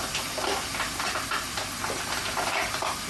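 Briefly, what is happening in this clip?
Hot oil crackling with scattered, irregular pops as yam (ol) koftas and chopped onion fry in pans, the koftas nearly done and browning lightly.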